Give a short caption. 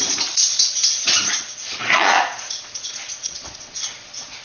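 Small dogs, a miniature schnauzer and a Yorkshire terrier, growling and barking in play as they fight over a toy, in irregular short bursts.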